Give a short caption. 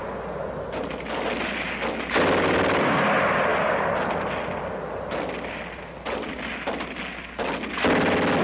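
Sustained machine-gun fire in long bursts.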